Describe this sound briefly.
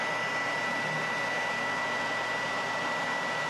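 ShopBot CNC router spindle running steadily while its small bit cuts a 45-degree chamfer into a plastic part, over the continuous rush of the vacuum hold-down.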